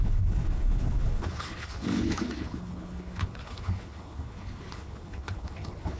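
Handling noise as a hand adjusts a small mounted camera: a low rumble, then after a sudden change scattered faint clicks and ticks.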